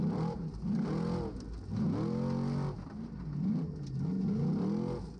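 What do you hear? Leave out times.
Formula offroad car's engine held at a steady high pitch.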